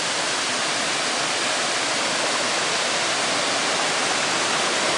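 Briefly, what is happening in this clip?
Kuang Si waterfall's tiered cascades: a steady rush of water spilling over rock ledges, growing slowly louder as the falls come closer.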